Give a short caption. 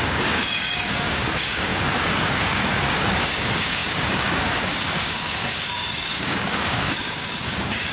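Loaded freight train of tank cars rolling past at close range, with a high-pitched wheel squeal that comes and goes.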